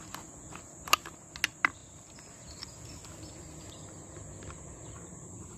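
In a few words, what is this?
airgun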